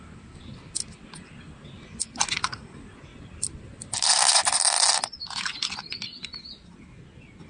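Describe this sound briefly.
Fingers picking through the soft flesh of an opened freshwater pearl mussel, with scattered small clicks and crackles.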